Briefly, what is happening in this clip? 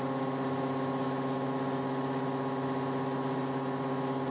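Automatic cumin (jeera) grinding plant running: a loud, steady machine hum with several fixed tones over a constant rushing noise.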